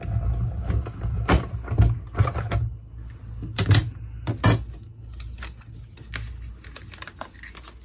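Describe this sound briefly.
Hand-cranked Mini Stampin' Cut & Emboss die-cutting machine rolling an acrylic plate-and-die sandwich through its rollers.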